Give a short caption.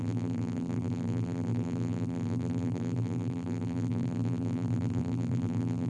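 Cabin drone of an ATR 72-600's turboprop engines and propellers at climb power just after takeoff: a steady, loud, low hum.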